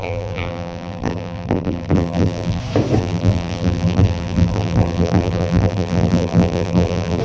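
A hand-rolled steel disc roller pushed back and forth over a layer of roasted peanuts, making a dense crackling and clattering as the nuts are cracked and split under the discs. A steady low hum runs underneath.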